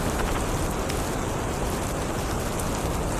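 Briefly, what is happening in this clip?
Steady rain falling on the eagle nest and the camera, an even hiss scattered with small drip ticks.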